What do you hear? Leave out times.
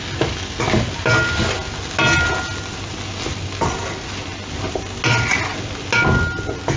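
Wooden spoon stirring broccoli and potatoes in a frying pan while the oil sizzles.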